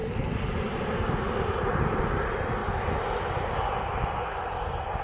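Kia EV9 GT-Line, the dual-motor all-wheel-drive electric SUV, accelerating flat out from standstill on a 0-100 km/h run. A steady rushing of tyres and air, with a faint rising motor whine at the start, cuts off suddenly near the end.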